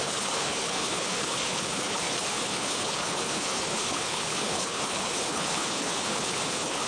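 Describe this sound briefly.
Heavy rain falling steadily, an even hiss of rain with the patter of scattered drops.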